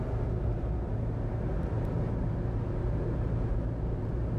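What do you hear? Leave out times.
Suzuki Carry kei truck's 660 cc naturally aspirated inline three-cylinder engine heard from inside the cab while driving: the engine note rises as the truck accelerates through the gears of its manual gearbox.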